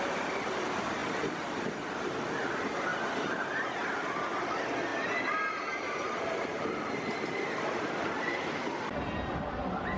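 Roller coaster train running along its steel track: a steady rumble with some wheel squeal, until the sound changes abruptly about eight and a half seconds in.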